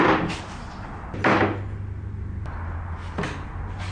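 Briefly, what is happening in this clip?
A wooden board set down on an MDF table top.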